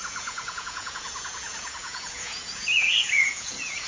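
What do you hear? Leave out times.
Forest birdsong.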